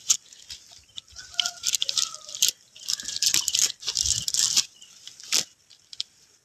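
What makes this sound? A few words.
rustling leaves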